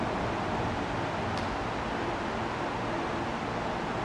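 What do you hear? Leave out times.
Steady hiss of a large gym's background noise.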